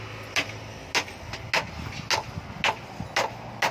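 Hand hammer striking a steel spade blade on a rusty steel anvil block, eight even blows at about two a second, as the blade is forged into shape.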